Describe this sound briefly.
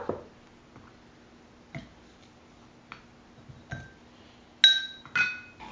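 A series of light knocks and glass clinks as fruit and lemon slices are dropped into a glass tumbler and kitchen containers are handled.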